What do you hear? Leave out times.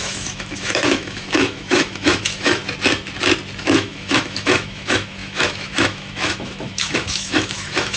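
Hard clear ice being chewed close to the microphone.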